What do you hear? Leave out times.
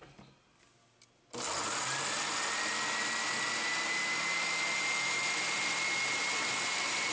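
Countertop blender. First come a few knocks and clicks as it is handled.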